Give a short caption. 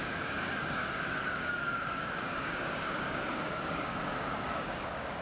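A 700 Series Shinkansen and a green-and-orange striped electric commuter train going by together: a steady rail rumble with a high whine that slowly drops in pitch.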